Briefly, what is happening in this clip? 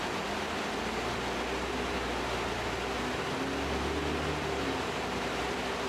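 Cabin noise on the lower deck of a moving Alexander Dennis Enviro 400 double-decker bus: a steady, loud hiss of air-conditioning and road noise, with faint engine and drivetrain tones rising and falling underneath.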